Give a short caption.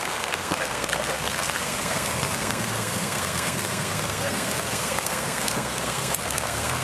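Water splashing and spraying as a four-wheel-drive SUV drives through a flooded stream crossing, with its engine running low underneath.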